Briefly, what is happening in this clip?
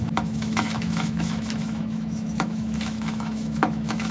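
Hands crushing and crumbling blocks of pressed baking soda: an irregular run of crisp crunches and crackles as the chunks break and powder falls through the fingers, over a steady low hum.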